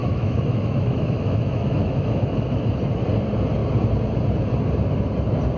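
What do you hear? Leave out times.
Steel-wheeled CAF AS 2014 electric metro train running through a tunnel, heard from inside the front car: a steady rumble of wheels on rail.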